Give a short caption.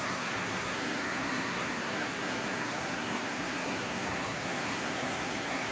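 Waterfall rushing: a steady roar of falling water.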